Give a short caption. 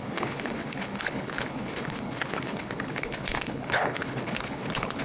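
Wood fire burning in a fireplace, crackling: irregular sharp pops and snaps, a few much louder than the rest, over a steady soft rushing noise.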